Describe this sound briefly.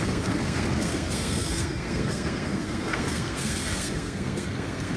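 Onion packing line running: a steady rumble and clatter of red onions tumbling over a roller conveyor and belts.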